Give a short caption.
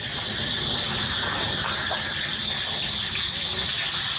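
Steady, high-pitched chorus of insects.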